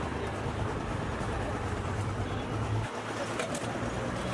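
Steady street traffic noise with a low engine rumble that eases about three seconds in, mixed with liquid pouring into a plastic jug.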